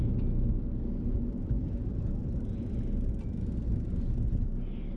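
Steady low rumble of a fishing boat's engine running, with a faint constant hum above it.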